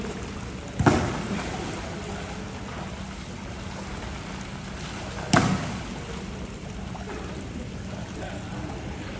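Pool water splashing and lapping as people wade and play, with two sharp slaps, about a second in and again about four and a half seconds later.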